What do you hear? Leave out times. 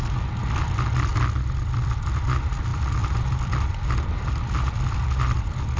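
Wind rushing over the microphone of a camera on a moving bicycle at speed: a loud, steady rumble, with a constant higher hum from the ride over it.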